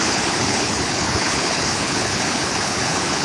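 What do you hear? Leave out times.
A steady, even hiss like static, with no tune or voices in it.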